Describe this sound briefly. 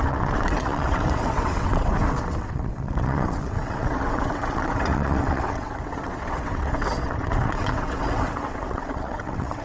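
Mountain bike riding fast over a stony dirt trail: tyres crunching and rumbling over gravel, with the bike rattling and knocking over bumps throughout.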